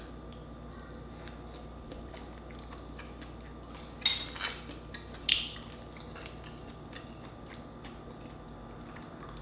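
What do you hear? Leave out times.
Eating sounds from a plate of mussels: shells and a spoon clink against a plate and a glass sauce bowl, with quiet chewing.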